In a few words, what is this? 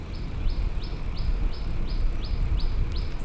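bird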